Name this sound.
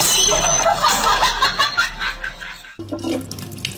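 cat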